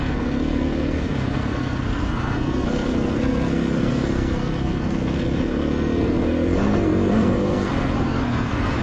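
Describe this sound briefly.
Husqvarna FE350 single-cylinder four-stroke dirt bike engine being ridden, its pitch rising and falling again and again as the throttle opens and closes.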